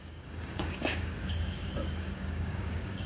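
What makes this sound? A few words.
hydraulic hose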